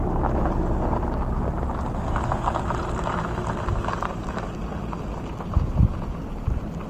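Shallow seawater lapping and bubbling among rocks and seaweed at the shoreline, a steady crackling, fizzy wash, with a low wind rumble on the microphone and a low bump about six seconds in.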